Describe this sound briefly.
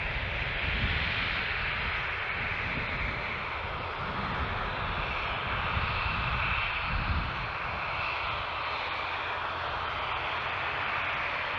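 Turboprop airliner's engines running steadily, a loud, many-toned propeller hum that holds level throughout.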